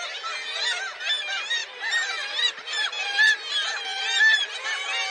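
A colony of black-legged kittiwakes calling: many overlapping calls that rise and fall in pitch, with a few louder calls standing out.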